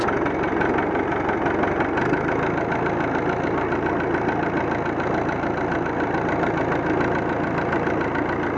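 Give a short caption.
Ursus tractor engine running steadily as the tractor is driven along.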